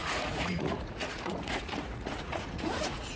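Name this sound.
backpack packing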